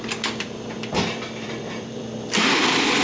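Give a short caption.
Kitchen knife chopping red cabbage on a plastic cutting board.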